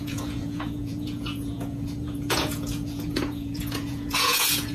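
Cutlery clicking lightly against plates, with a brief louder noise about four and a half seconds in, over a steady low hum.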